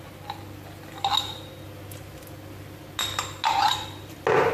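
Light clicks and knocks of a small glass jar against a plastic mixing bowl as a white sauce is shaken out into the filling. There are a couple of faint taps at first, then a quick run of sharper knocks near the end.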